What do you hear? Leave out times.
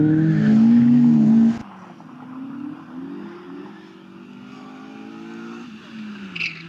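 Honda CRX's 1.6-litre D16Z5 four-cylinder engine revving hard, its pitch climbing and falling again and again through gear changes, with tyres squealing in the turns.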